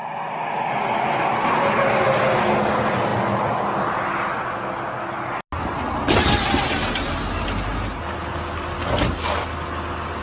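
Road vehicle noise: a steady rumble of engines and traffic that breaks off suddenly about six seconds in. It is followed by a deeper car engine note with several sharp, loud surges.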